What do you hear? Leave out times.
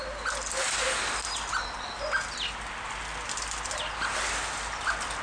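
A starling bathing in shallow pond water, splashing and fluttering its wings.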